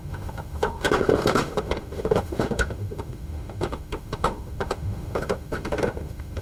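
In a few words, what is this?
plastic parts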